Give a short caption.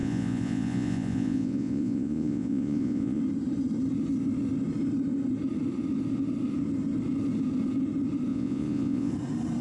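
Gas burner of a metal casting furnace firing steadily, a loud even drone that holds the furnace at a dull red heat.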